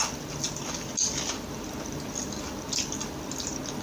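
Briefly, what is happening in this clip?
Close-miked biting and chewing of crispy purple sweet potato chips: sharp, irregular crunches, a few much louder bites, with quieter chewing in between.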